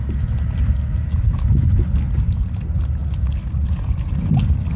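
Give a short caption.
Water pouring from a plastic jerrycan onto dry soil at the base of a newly planted sapling.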